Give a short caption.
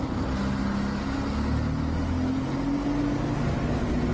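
Road vehicle in motion on a motorway, heard from inside: a steady engine drone with tyre and road noise.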